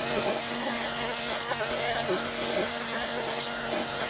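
Steady mechanical hum and hiss with a faint steady tone in it.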